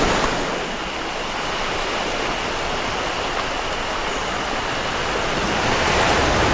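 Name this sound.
ocean waves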